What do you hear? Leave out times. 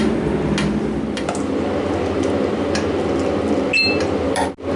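Metal ladle stirring soup in a stainless steel pot: faint scattered clicks of metal on metal.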